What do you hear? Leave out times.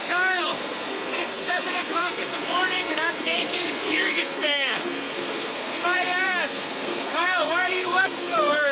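A fast whitewater river rushing steadily. Over it come many short, high-pitched, voice-like calls, each rising and falling in pitch, repeated throughout.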